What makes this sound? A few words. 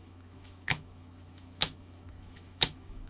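trading cards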